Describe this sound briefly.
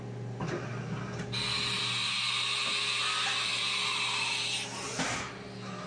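1998 Haas VF-2 CNC vertical machining center powered up with a steady hum.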